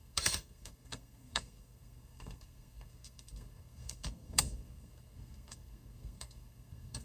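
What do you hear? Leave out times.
Small screwdriver undoing the LCD-mounting screws in a ThinkPad X230's lid: irregular light clicks and ticks of the metal tool and screws against the panel frame, over a steady low hum.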